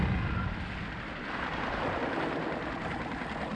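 Small outboard motor on a skiff running with a steady drone that drops away about half a second in, leaving the rush and splash of water along the moving hull.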